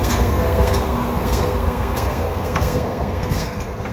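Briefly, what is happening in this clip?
Department-store escalator running.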